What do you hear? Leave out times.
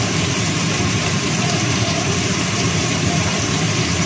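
Kitchen cooker-hood extractor fan running with a steady drone, over shallots, garlic and chilli sizzling in oil in a nonstick wok. A wooden spatula clicks against the pan now and then as the frying is stirred.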